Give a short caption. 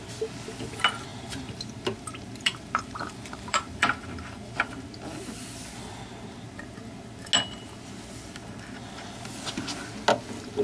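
Glass pipette clinking against a glass beaker as liquid is dispensed and drips into it: a scatter of small ticks and drips.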